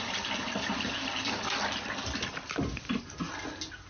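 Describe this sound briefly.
Bath water running and sloshing in a bathtub as a puppy is washed, with a few louder splashes.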